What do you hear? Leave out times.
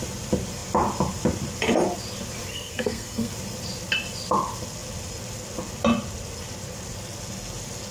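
Wooden spatula stirring and scraping ground meat in a stainless steel stockpot, with irregular knocks against the pot, over a steady sizzle of the meat frying.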